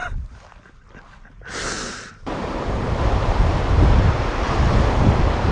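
Fast, high-running river rushing steadily, with wind buffeting the microphone in gusts. It cuts in abruptly about two and a half seconds in, after a short whooshing hiss.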